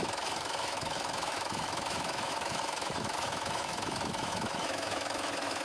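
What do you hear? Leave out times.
The twin Fordson Super Major four-cylinder diesel engines of a Doe Triple D tractor running steadily with a hard diesel clatter.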